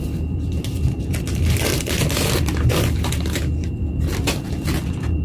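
Crinkling and rustling of a long paper shop receipt being unrolled and handled, in short, irregular bursts.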